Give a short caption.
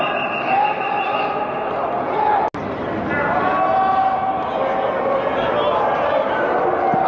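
Many voices of players and coaches talking and calling out at once, with no single clear speaker, in a large indoor hall.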